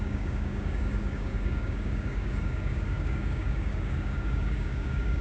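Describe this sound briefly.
A container ship's engine-room machinery running steadily: a loud low rumble with a constant high whine over it, heard inside the engine control room.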